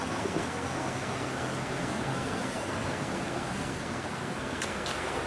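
Steady outdoor rushing background noise with a faint low hum, broken by two quick clicks about four and a half seconds in.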